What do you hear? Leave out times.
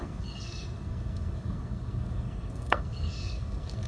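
Knife chopping cauliflower on a wooden tree-stump block.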